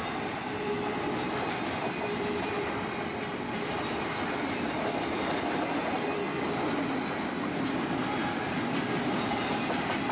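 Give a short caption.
Freight train cars rolling past close by: a steady loud rumble of steel wheels on rail, with clicks over rail joints and a faint thin wheel squeal now and then.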